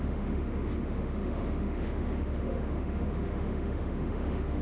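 Cummins ISL straight-six diesel of a 2004 Gillig Phantom transit bus running steadily: an even low drone with a few faint rattles.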